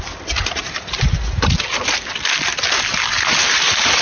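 Footsteps crunching and rustling through dry leaves and brush, a run of irregular crackles that grows denser and louder about two and a half seconds in, with a brief low rumble about a second in.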